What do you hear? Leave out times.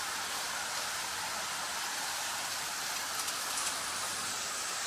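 Steady hiss of falling, splashing water, with a few faint ticks.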